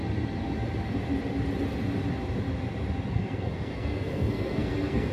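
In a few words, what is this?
train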